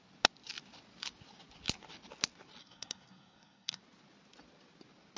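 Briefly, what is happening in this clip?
Steel knife blade shaving thin strips of wood off a stick laid on a wooden chopping stump, cutting tinder shavings: sharp wooden knocks and clicks in irregular clusters, with soft scraping between.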